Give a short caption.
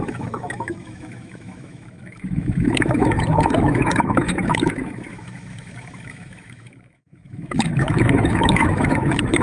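Scuba regulator exhaust bubbles heard underwater as a diver breathes out.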